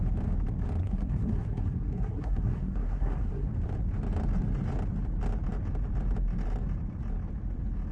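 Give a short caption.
Steady low rumble of road and wind noise inside a moving car.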